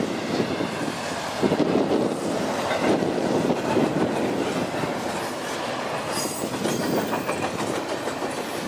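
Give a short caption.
CN double-stack intermodal freight train rolling past, its well cars carrying containers. Steady rolling noise of wheels on rail, with scattered sharp clicks and a few brief high-pitched wheel squeals.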